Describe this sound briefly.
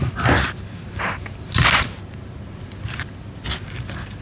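Small plastic gearbox parts and an electric motor handled and fitted together by hand: scattered light clicks, taps and scrapes of plastic and small metal tools.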